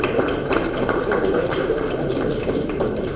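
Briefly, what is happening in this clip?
Applause: a small group of people clapping steadily.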